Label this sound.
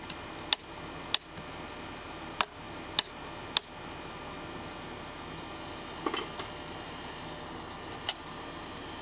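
log splitter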